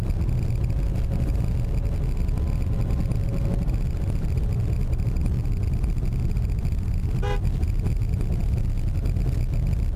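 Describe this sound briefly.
Steady low rumble of a car driving, heard from inside the cabin.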